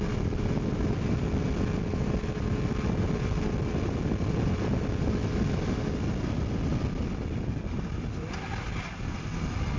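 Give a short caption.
Onboard sound of a Caterham Seven Academy race car at full speed: the engine pulling hard at high revs under a heavy rush of wind.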